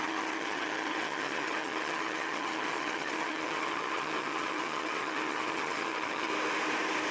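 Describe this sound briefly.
Handheld hair dryer running steadily: a continuous rush of blown air over a steady motor hum, the sound shifting and dipping slightly a couple of times as the dryer is moved.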